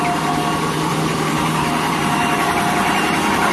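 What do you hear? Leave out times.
Automatic facial tissue and hand towel film packing machine running: a steady mechanical hum with constant tones, one of which swells briefly now and then.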